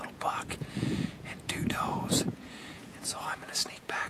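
A man speaking in a whisper, hushed words with sharp hissing 's' sounds, starting abruptly just after a silence.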